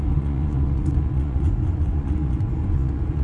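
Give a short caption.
Steady low rumble in the cabin of a Boeing 777-300ER taxiing, from its GE90 engines and rolling gear.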